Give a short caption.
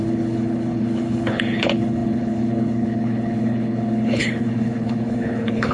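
Ninja Woodfire outdoor grill's fan running with a steady hum, with a few light clicks as buttons on its control panel are pressed to relight freshly added wood pellets.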